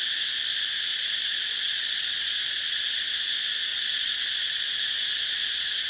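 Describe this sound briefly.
Steady, high-pitched insect chorus with no breaks or changes.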